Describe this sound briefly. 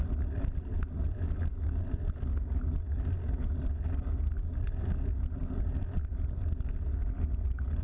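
Steady low rumble of wind buffeting the microphone of a camera on a moving bicycle, with a rough noise spread above it.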